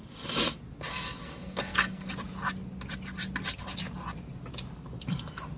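Eating and handling food close to the microphone: scratchy rustling and scattered sharp clicks of a paper food wrapper and chewing, over a faint low steady hum.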